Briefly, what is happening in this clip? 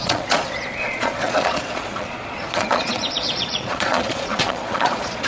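Irregular small metallic clicks and rustles of hexagonal wire mesh being worked with side-cutting pliers, with birds chirping now and then in the background.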